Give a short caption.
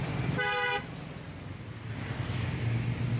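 Road traffic.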